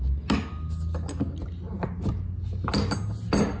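Steel dies of a hand-operated button-making press clinking and knocking as they are moved on the press's base, with three sharp metal knocks, the loudest about three and a half seconds in, over a low steady hum.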